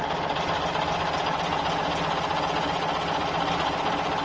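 Engine idling steadily with a fast, even beat.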